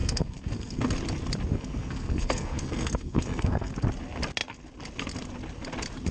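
Empire mountain bike ridden fast over a rough dirt trail: wind noise on the microphone with a steady run of clicks and clatters from the bike jolting over the ground.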